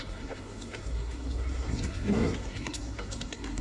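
A spoon moves through pork and chicken adobo in its sauce in a pan, with faint liquid dripping and small scattered clicks. A short voice sound comes about halfway through.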